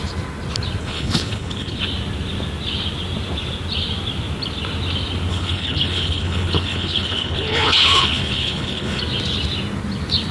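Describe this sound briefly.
A football kicked on an outdoor hard court: a few sharp thuds.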